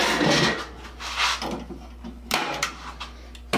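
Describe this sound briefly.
Irregular clicks, taps and rattles of a steel wire rack and metal pieces being handled and set into a plastic-lined wooden tank.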